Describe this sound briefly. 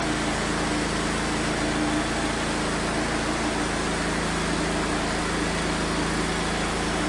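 Wood-Mizer LT15 portable band sawmill running steadily, its engine under load as the band blade cuts through a pine log.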